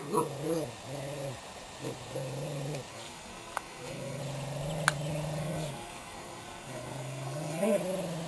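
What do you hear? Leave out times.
Dogs play-growling while wrestling: several long, drawn-out growls one after another.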